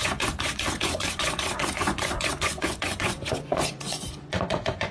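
Fork whisking beaten eggs in a bowl: rapid, even clicks of the fork against the bowl, about eight strokes a second, breaking off near the end with a few last taps.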